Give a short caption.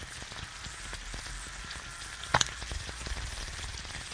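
An egg frying in a pan: a dense, steady crackle and sizzle of popping fat bubbles.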